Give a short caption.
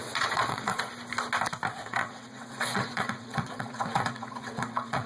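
Hard plastic star-shaped treat puzzle being pawed, nosed and pushed across a tile floor by a Labrador puppy: irregular clicks, clacks and scrapes of the plastic layers, with one louder knock late on.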